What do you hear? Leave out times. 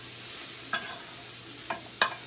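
Steaks sizzling on a gas grill as metal tongs lift them off the grates.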